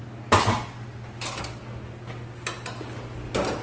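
A sharp knock about half a second in, then a few fainter knocks and clatters about a second apart, over a low steady hum.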